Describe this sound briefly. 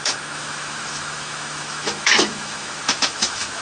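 Scattered light clicks and knocks.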